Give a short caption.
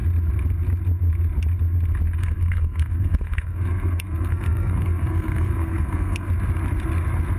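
Steady low rumble of wind buffeting and road vibration picked up by a GoPro Hero 2 mounted on a moving bicycle's seat post.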